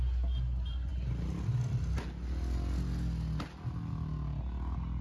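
Motor vehicle engines running and revving, over a strong steady low hum, with two sharp cracks about two and three and a half seconds in.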